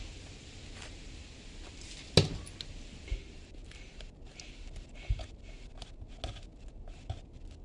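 Small handling sounds as a metal pick scrapes around a Bluetooth speaker's plastic housing and a thumb presses the rubber rim of a speaker cone into its seat. There is one sharp click about two and a half seconds in, then a few lighter taps.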